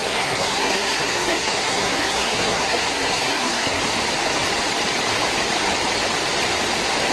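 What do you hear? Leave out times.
Running water, a steady, even rush with no breaks.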